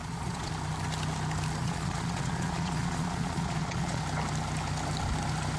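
Jeep Grand Cherokee CRD's V6 turbo-diesel running steadily at low revs while the vehicle crawls slowly over a dirt track, heard from a distance with a steady hiss over it.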